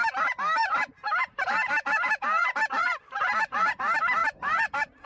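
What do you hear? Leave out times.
A dense chorus of snow geese calling, many short high honks overlapping without a break.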